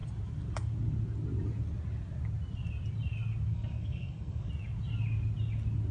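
Outdoor ambience with a steady low rumble, and from about halfway through a run of short, high, falling chirping calls, several a second.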